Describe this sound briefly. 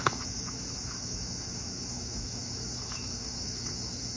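A cat eating dry kibble from a ceramic bowl: a dozen or so scattered short, sharp crunches and clicks over a steady high hiss.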